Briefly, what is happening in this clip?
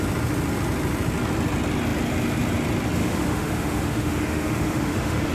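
Chang Hong R180 single-cylinder diesel engine running steadily under load, driving a portable fire-fighting pump, with a rapid low chugging.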